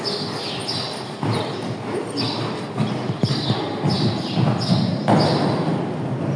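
Mare cantering on sand arena footing, her hoofbeats coming in a steady rhythm of about two strides a second.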